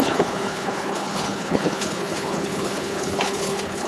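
A steady low mechanical hum with faint background voices and a few light knocks.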